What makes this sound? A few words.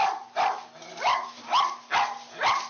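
dog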